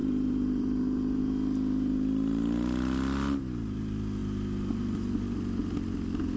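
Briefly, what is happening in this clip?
Triumph Thruxton's parallel-twin engine pulling away and accelerating, its revs climbing and dropping with each gear change, several times.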